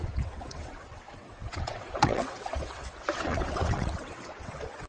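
A canoe being paddled on a river: water swishing and splashing around the paddle and hull, with several irregular knocks, the loudest near the start and about two seconds in.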